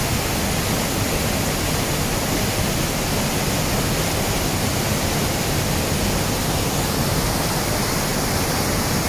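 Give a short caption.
The Rhine Falls, a large river waterfall, heard at close range: a steady, loud rush of white water crashing over the rocks, with no change in level.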